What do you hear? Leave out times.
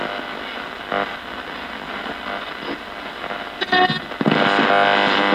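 Ghost box: a portable radio sweeping through the AM band, giving continuous static broken by snatches of broadcast sound.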